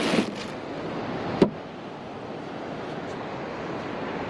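Ocean surf washing on the beach, with wind on the microphone and a swell of noise at the start. One sharp click about one and a half seconds in.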